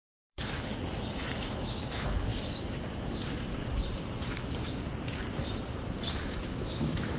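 A steady high-pitched insect trill over quiet street ambience, with faint irregular ticks of footsteps. The sound cuts out for about half a second just after the start.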